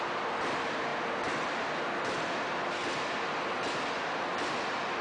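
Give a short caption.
3150-ton hot forging hydraulic press running while it forges a red-hot billet.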